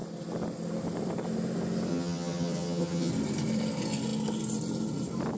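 Hillclimb race car's engine at high revs as the car drives past close by; the sound swells about half a second in, holds steady and loud, then eases near the end.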